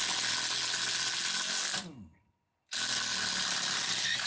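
Makita pen-type cordless impact driver driving a coarse-thread wood screw into a wooden board, with the impact mechanism hammering. It runs in two bursts: it winds down with a falling whine about two seconds in, then starts again about a second later.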